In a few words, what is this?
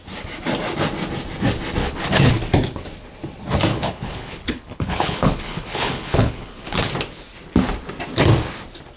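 rubbing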